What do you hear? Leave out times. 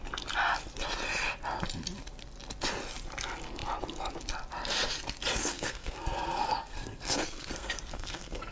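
Close-miked eating of a whole steamed chicken: wet tearing of meat and skin by gloved hands, with chewing and lip-smacking clicks.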